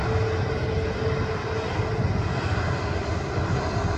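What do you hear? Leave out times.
An ATR twin-turboprop airliner with six-blade propellers, its engines at takeoff power as it lifts off and climbs out. The sound is a steady, loud drone with a constant propeller hum over it.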